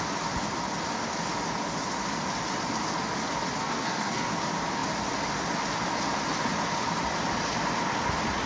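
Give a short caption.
Heavy rain pouring down on a roof: a loud, steady, even hiss.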